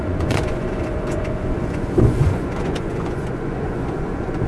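A motorhome running at low speed, heard from inside the cab: a steady low engine hum with a few light clicks and rattles, and a low thump about two seconds in and again near the end.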